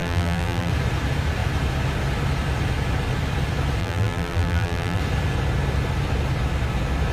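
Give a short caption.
Aircraft engine drone heard from inside the cabin on approach to land: a steady, loud deep hum with faint steady whining tones above it, unchanging throughout.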